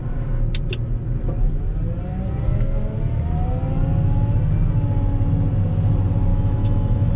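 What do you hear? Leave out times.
Volvo L60H wheel loader's diesel engine running under load.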